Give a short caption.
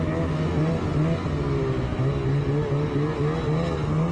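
Snowmobile engine idling steadily.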